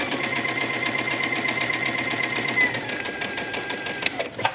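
Brother computerized sewing machine running a straight stay stitch at steady speed: rapid, even needle strokes over a steady motor whine. The whine drops a little in pitch about three seconds in, and the machine stops near the end, followed by a click.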